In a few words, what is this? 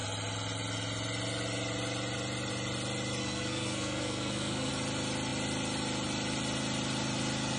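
tractor engine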